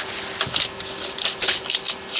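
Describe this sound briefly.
Heavy packaging tape being picked at and peeled off cardboard packaging: irregular crackles, scrapes and rustles, over a faint steady hum.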